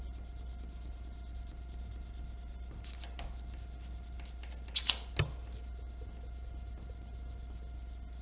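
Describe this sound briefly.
Wax crayon rubbed quickly back and forth on paper, pressed hard to colour in a large area.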